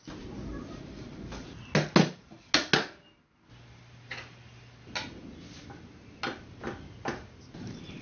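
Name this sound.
woodworking tools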